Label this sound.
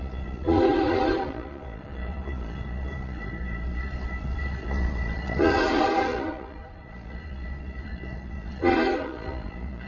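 train horn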